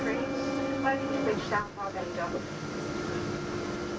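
Cabin noise of a Boeing 777 rolling out after landing: a steady drone from its GE90 turbofan engines with a low hum that drops away about one and a half seconds in, and brief voices in the cabin.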